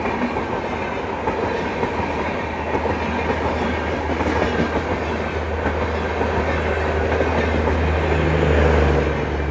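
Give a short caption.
An electric-locomotive-hauled passenger train passing close at speed: its wheels rumble and clack over the rail joints.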